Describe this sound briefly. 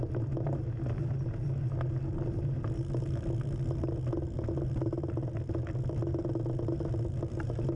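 Mountain bike ride heard from a camera on the front fork.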